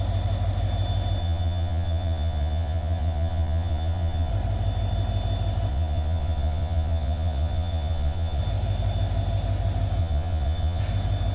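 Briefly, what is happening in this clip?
Diesel engine of a WDP-4D passenger locomotive working as it pulls a train slowly out of the station.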